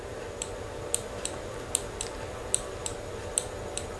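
Light, sharp clicks from a computer being worked to scroll a lesson slide: about a dozen at an uneven two or three a second, over a faint steady hum.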